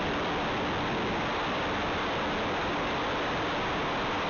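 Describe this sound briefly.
Loud steady hiss with a faint steady hum underneath, unchanged throughout, as carried on the audio of the RC plane's analog FPV video feed.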